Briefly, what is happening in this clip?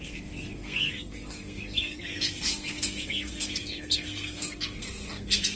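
Alexandrine parakeet giving many short, scattered chirps and squeaks, over a steady low hum.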